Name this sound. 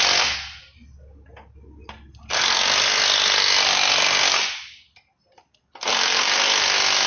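impact wrench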